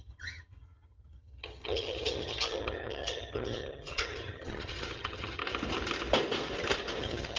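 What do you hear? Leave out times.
Cockatiels in a cage around a wooden nest box.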